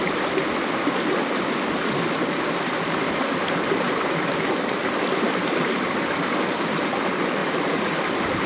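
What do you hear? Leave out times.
Creek water running steadily over rocks, an even rushing wash with no breaks.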